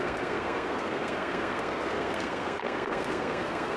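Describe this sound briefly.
Ripe coffee cherries being picked by hand from a coffee bush.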